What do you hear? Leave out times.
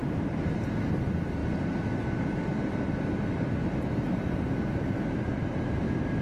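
Steady cabin noise inside an Airbus A321-200 airliner on descent: the drone of its jet engines and the rushing air, with faint whining tones that drift slowly in pitch.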